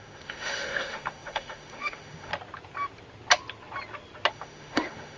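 Primer bulb of a Husqvarna Rancher 450 chainsaw being pressed over and over before starting, a faint click at each press, roughly one a second.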